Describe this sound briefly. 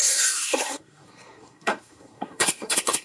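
Angle grinder with a foam sanding pad running steadily against wood.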